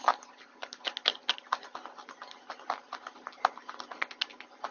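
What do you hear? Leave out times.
Dry baked clay pieces being bitten and chewed close to a lapel microphone, some eaten with wet clay paste: many sharp, irregular crunches with soft chewing between them.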